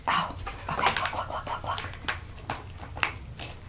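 Small toys being handled and set down on a tabletop: scattered light clicks and taps, with some rustling.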